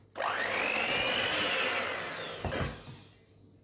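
Electric hand mixer with wire beaters running in a stainless steel bowl, beating a wet margarine, sugar and orange-juice mixture. Its motor whine rises in pitch as it spins up. Near the end there is a sharp click, and the motor runs down.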